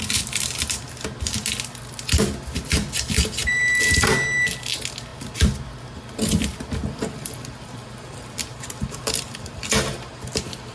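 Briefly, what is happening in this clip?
A spoon scrapes the scales off a goatfish over a stainless-steel sink, making irregular scratchy clicks and taps throughout.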